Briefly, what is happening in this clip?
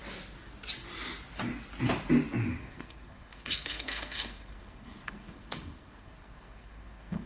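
Paintbrush scrubbing oil paint onto a panel: quick, scratchy back-and-forth strokes in several bursts, with quieter pauses between.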